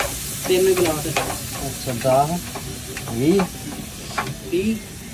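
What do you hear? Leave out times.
Maggi noodles sizzling in a hot pan as they are stirred.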